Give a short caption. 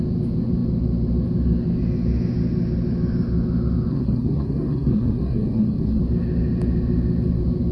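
A steady low mechanical hum, even in pitch and level throughout.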